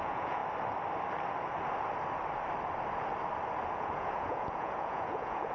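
Stream water pouring over a small check dam wall at close range: a steady, loud rush.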